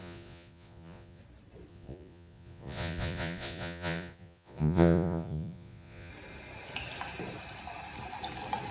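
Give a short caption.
Bathroom sink tap running water into the basin.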